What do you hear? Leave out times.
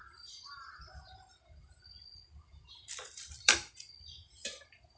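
Small birds chirping.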